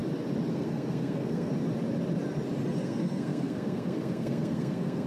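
Steady cabin roar inside an Embraer ERJ-135 regional jet in flight: airflow over the fuselage mixed with the drone of its two rear-mounted turbofan engines.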